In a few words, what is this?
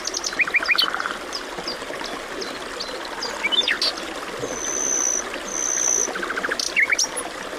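birds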